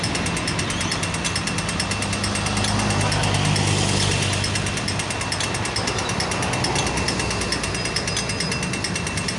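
A continuous rapid mechanical rattle over a low hum of street traffic.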